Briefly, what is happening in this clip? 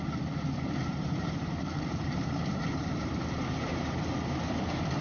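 Maxxi Bimo 102L combine harvester's engine running steadily in a flooded rice field, growing louder as the machine comes closer.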